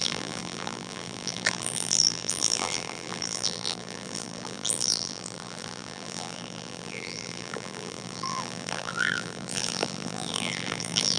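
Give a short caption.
Infant long-tailed macaque crying in short, high-pitched squeals, again and again at irregular intervals, the whine of a baby refused the teat.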